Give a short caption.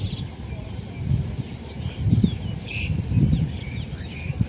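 Open-air ambience over a rice paddy: irregular low rumbles of wind on the microphone, a few faint bird chirps, and a steady high hiss.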